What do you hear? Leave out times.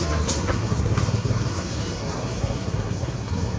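A motor vehicle's engine rumble, fading gradually as it moves away.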